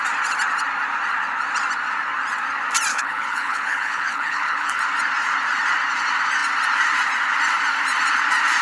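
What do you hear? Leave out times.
A huge flock of greater white-fronted geese calling all at once as they lift off the roost lake and fly over at dawn, hundreds of honking calls merging into one dense, continuous clamour.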